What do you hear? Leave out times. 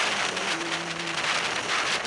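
Motorcycle riding at road speed: loud wind rushing over the microphone over a steady engine note that shifts up and down in pitch several times as the speed changes.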